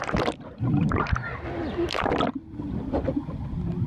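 Water splashing and bubbling against a camera held underwater: three short bursts in the first two and a half seconds, then a quieter, muffled underwater wash.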